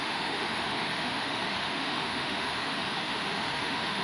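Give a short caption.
CF-340 rollover car wash machine running its wash cycle over a car, a loud steady rushing noise of its water jets, brushes or blowers.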